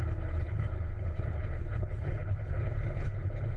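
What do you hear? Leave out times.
Peugeot 207 rally car at speed on a dirt rally stage, heard from inside the cabin: the engine runs hard over a constant low rumble from the tyres and the dirt road. The engine note rises and falls slightly with the driving.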